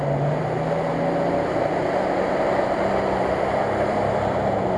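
Off-road SUV's engine running steadily under load as it pushes through a deep mud pit, a continuous low drone that rises slightly in pitch just after the start.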